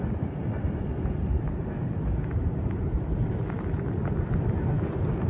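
Empty coal hopper cars rolling past at speed: a steady rumble of wheels on the rails, with a few faint clicks.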